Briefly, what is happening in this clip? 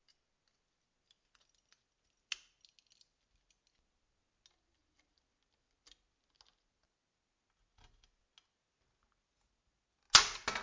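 Hand riveting tool setting rivets in a toy car's chassis.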